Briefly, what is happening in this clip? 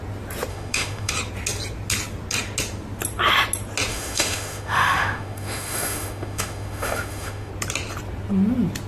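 Metal chopsticks clicking and scraping against a plate in many quick sharp taps as leftover noodle bits are picked up, with chewing between them.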